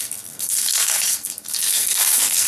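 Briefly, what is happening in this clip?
Thin clear plastic wrapping crinkling and crackling as it is peeled off a plastic night-light dome by hand.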